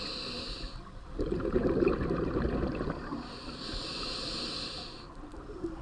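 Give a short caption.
Scuba diver breathing through a regulator underwater.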